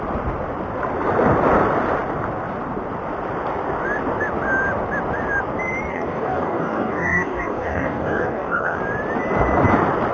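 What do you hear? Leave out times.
Sea surf washing over a rocky reef edge, surging a few times.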